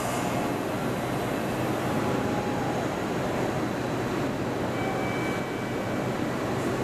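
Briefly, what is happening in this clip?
Steady hum and noise of a JR Central 311 series electric train standing at a station platform.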